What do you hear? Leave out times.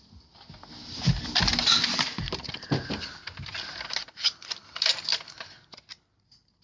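Close handling noise: rustling and a run of irregular plastic clicks and knocks as a Nerf blaster is handled right by the microphone.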